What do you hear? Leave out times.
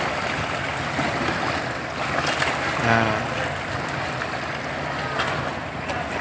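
Steady harbour background of water washing against the pier and ship, with wind.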